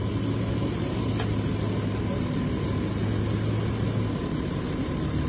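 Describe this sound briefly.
Mercedes-Benz OM 906 LA inline-six diesel of a Mercedes-Benz O500U city bus, heard from inside the bus, running steadily. Its note rises and falls several times as the engine speeds up and settles.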